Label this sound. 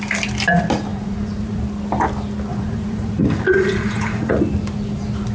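glass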